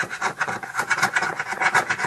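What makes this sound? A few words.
scratch card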